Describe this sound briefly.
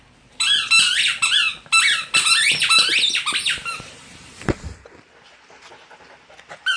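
A dog chewing a squeaky toy, setting off rapid runs of squeaks in four bursts with short pauses between.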